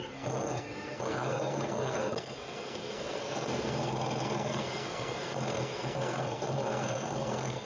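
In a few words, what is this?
hand mixer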